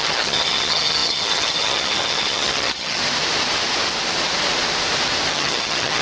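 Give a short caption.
Heavy rain pouring steadily on tree foliage: an even, unbroken hiss.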